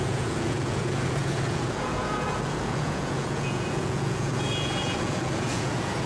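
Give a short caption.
Street traffic noise: motorbike and scooter engines running.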